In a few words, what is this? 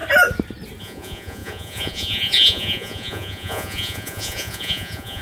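rooster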